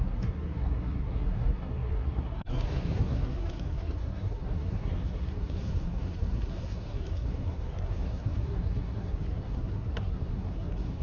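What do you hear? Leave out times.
Steady rushing roar of a fast-flowing mountain river, with a low rumble of wind on the microphone.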